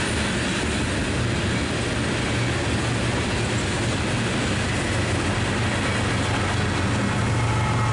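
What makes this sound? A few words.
freight train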